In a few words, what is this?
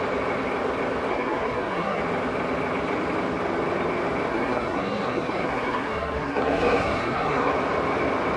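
diesel locomotive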